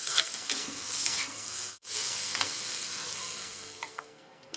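Flaked fried mackerel, chillies and holy basil sizzling in a hot wok as a metal spatula stirs and scrapes them, wilting the basil at the end of the stir-fry. The sizzle breaks off briefly about two seconds in and fades out after about four seconds, leaving a few light clicks near the end.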